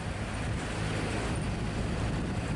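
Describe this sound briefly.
Moving pickup truck heard from its open bed: a steady low engine hum under loud wind noise on the microphone.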